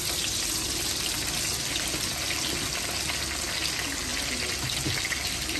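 Sliced shallots frying in hot oil in a wok: a steady sizzle.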